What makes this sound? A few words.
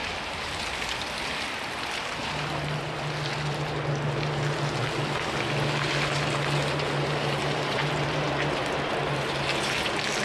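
rain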